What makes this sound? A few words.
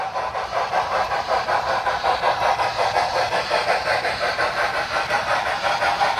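model train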